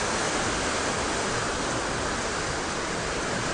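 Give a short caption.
Small Black Sea waves breaking and washing up a sandy beach: a steady rush of surf that swells a little a few times.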